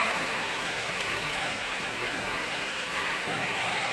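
Busy shopping-mall ambience: a steady murmur of shoppers' indistinct voices and footsteps. A short high-pitched, voice-like cry comes right at the start.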